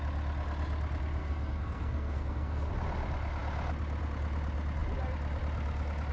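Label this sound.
tractor engine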